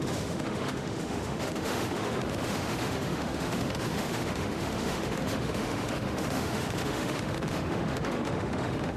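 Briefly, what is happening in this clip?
Steady wind buffeting the microphone over a motorboat running on open water.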